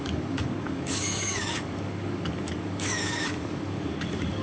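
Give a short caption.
Pen-style electric precision screwdriver driving the screws that fasten the circuit board back onto a hard drive.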